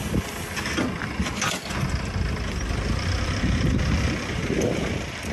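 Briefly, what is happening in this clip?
Heavy scrapyard machinery running with a steady low engine drone while a car body is torn apart.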